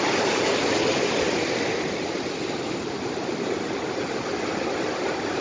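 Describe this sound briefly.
Ocean surf.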